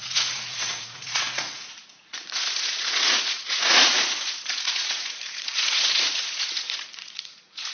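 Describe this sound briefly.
Clear plastic wrapping crinkling and rustling as it is cut and pulled off a handbag's chain strap.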